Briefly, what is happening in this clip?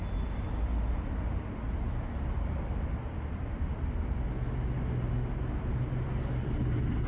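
Steady low rumble with a fainter hiss over it, the background noise of a large vaulted underground cistern.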